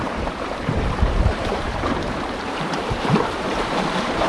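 Sea water washing and splashing along the shore, with wind gusting on the microphone.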